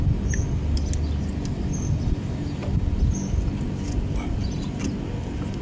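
Low steady background rumble with scattered faint clicks and a short high chirp that repeats about every second and a half.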